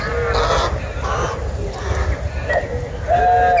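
Asian small-clawed otters calling: a series of short, high-pitched calls, with a longer, louder call near the end.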